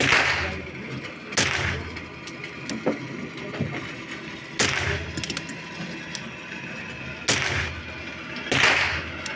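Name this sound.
gunshot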